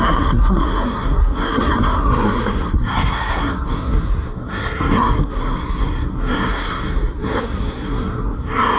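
Heavy, laboured breathing of grapplers straining against each other in a car's back seat: quick, noisy breaths in and out, with low bumping and rustling of bodies against the seats.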